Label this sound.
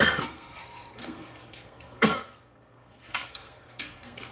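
cutlery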